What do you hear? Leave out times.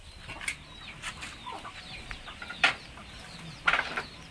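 Chickens.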